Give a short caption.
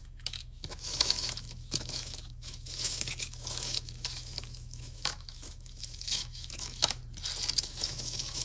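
Irregular crinkling and rustling of packaging as jewelry pieces are handled, with small scattered clicks.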